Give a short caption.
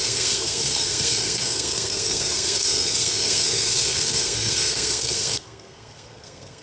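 Vegetables sizzling in olive oil in an enamelled cast-iron pot on a gas hob while being stirred.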